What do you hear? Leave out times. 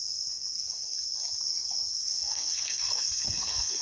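Insects droning steadily at a high pitch.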